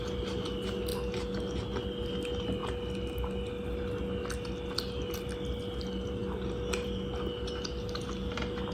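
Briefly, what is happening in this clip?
A person chewing food with occasional short, sharp mouth clicks.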